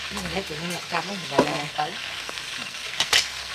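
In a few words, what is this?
frying, chopping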